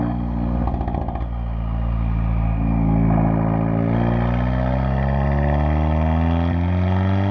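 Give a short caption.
Volkswagen Golf MK7 R's turbocharged 2.0-litre four-cylinder through an ARMYTRIX valvetronic exhaust, accelerating.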